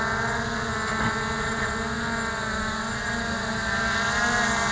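MJX Bugs 3 quadcopter's brushless motors and propellers whining steadily as it hovers low, coming in to land, growing a little louder near the end.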